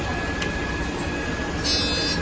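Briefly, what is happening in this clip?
City bus running, heard from inside the passenger cabin.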